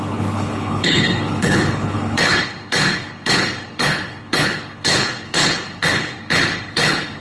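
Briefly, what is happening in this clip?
Hand hammer forging hot steel for a small knife on an anvil.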